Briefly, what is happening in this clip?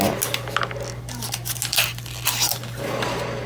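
Cardboard sleeve and plastic tray of a packaged toddler meal being handled and torn open: irregular crinkling and tearing broken by sharp clicks.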